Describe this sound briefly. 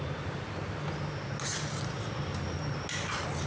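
A steel spoon stirring thick kheer in a metal pot, with soft squelching and three sharp clinks of spoon against pot.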